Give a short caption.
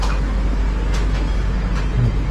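Background noise of a busy covered market alley: a steady low hum with scattered knocks and clatter.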